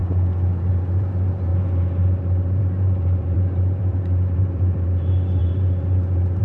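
River cruise boat's engine running with a steady low drone, and the churn of water along the hull.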